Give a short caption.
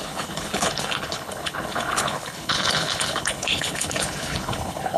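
Thick beef goulash with vegetables simmering in a stainless steel pot, with soft bubbling and popping, while a wooden spoon stirs through the stew.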